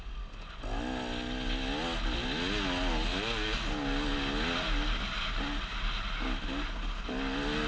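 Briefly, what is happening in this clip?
Motocross bike engine revving up and easing off in repeated rising sweeps as the rider accelerates along the track, heard from the rider's helmet over a steady low rumble.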